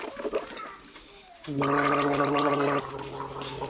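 A man gargling: a bubbly, crackling gurgle first, then from a little under two seconds in a loud steady tone held in the throat for about a second, going on more softly after that.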